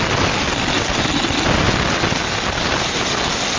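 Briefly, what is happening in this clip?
Oxy-acetylene rosebud heating torch burning with a steady, loud rushing hiss as it heats the bent pin boss of a steel dozer blade C-frame, softening the metal so it can be beaten straight.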